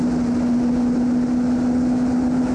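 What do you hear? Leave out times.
Motorcycle engine running at steady highway cruise.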